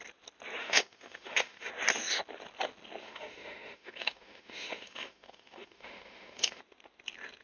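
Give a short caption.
A person chewing pizza close to the microphone: irregular bites and crunches of the crust.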